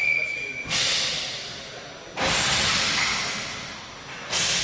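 A referee's whistle sounds a steady single note for about a second. It is followed by three sudden loud cracks from the ball hockey game, about a second in, near the middle and near the end, each echoing on in the hall for a second or two.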